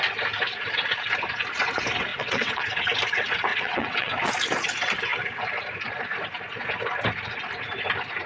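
Water running steadily, with light clicks and knocks from plastic fittings and tubing being handled.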